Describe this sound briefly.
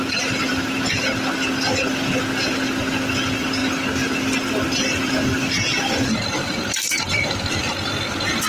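Forge fire burning under forced air from a blower.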